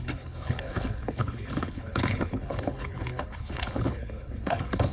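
Hands pulling a Joovy Spoon walker seat's fabric strap and plastic buckle into a slot in the walker's plastic tray, with irregular rustling and small plastic knocks. Near the end come two sharp clicks, as the buckle goes into the slot.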